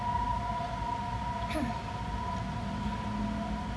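A steady high whine of two held tones over a low background rumble, with a brief faint voice a little under two seconds in.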